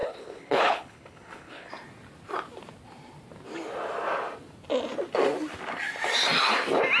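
A child blowing up a balloon in breathy puffs, with two sharp puffs near the start and longer, louder blowing building up toward the end.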